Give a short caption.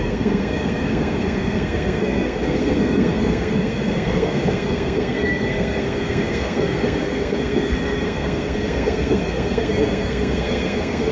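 Intermodal freight train hauled by a DB Cargo Class 66 diesel locomotive rolling past, the wagons' wheels running steadily on the rails.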